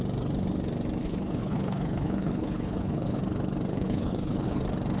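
Small fishing boat's engine running at speed, a steady loud drone, with water rushing and splashing along the hull.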